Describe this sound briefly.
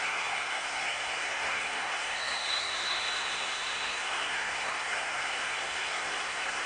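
Large concert audience applauding steadily, with short high whistles scattered through the clapping.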